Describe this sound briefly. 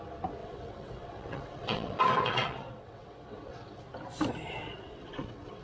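Clunks, clicks and rattles of hands and hand tools working around a car's radiator hoses and fittings.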